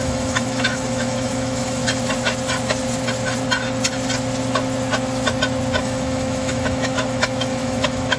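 Chopped garlic sautéing in hot oil in a frying pan, with many small irregular pops and crackles as it is stirred with a metal spoon, over a steady low hum.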